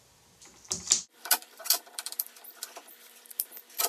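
Orange duct tape being pulled off the roll in short, crackling rips and pressed around the corner of melamine form boards, with a sharp scissor snip cutting the tape near the end.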